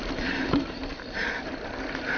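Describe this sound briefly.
Bicycle rolling along a trail.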